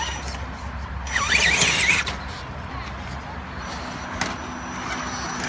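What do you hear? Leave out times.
Traxxas Summit RC crawler driven by a Tekin RX-8 Gen2 speed controller and 1900kv brushless motor, crawling slowly over rocks. A thin high electric whine comes and goes with the throttle.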